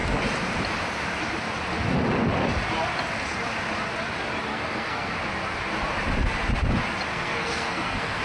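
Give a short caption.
Wind buffeting the microphone as a reverse-bungee slingshot ride capsule flings and swings through the air, with riders' laughter and yells.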